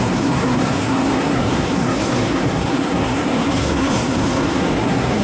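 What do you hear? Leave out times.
Pressure cooker heating on an induction cooktop: a steady hiss with a low hum underneath.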